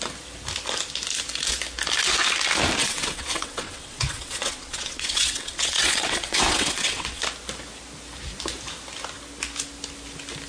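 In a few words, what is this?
card pack wrapper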